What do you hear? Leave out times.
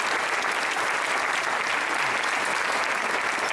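Large audience applauding steadily, a dense unbroken clapping that holds at one level.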